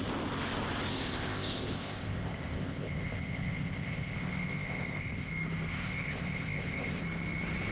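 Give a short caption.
A Honda CX 500's liquid-cooled V-twin engine running as the motorcycle is ridden, under heavy wind noise on the microphone.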